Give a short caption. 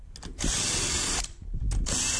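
Cordless power tool spinning a socket on a long extension in about twenty short bursts, each with a quick motor spin-up and wind-down, undoing the camshaft bearing-cap bolts on an EB three-cylinder cylinder head.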